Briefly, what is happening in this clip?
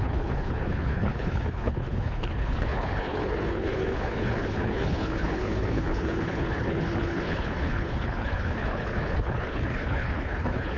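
Steady loud rumble of wind on the microphone while moving.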